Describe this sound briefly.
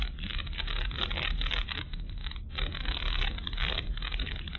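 Car driving along a rough rural road, heard inside the cabin through a dashcam microphone: a steady low rumble of tyres and engine under a continuous hiss, with irregular crackling.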